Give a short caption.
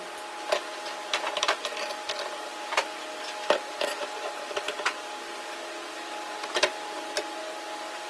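Clamps and wooden boards being handled on a workbench: scattered knocks and clicks.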